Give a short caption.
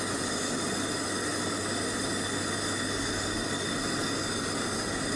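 Camp Chef Everest propane stove burner running at full flame under a saucepan of water, a loud, steady rushing noise as the water heats toward a boil.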